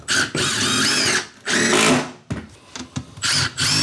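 Cordless drill-driver running in several short runs, about four, its motor pitch rising and falling as it drives screws through scrap vinyl plank pieces into the floor.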